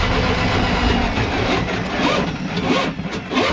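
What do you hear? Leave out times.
Drum drain auger running, its cable spinning in a kitchen sink drain line clogged with grease: a few short on-off runs.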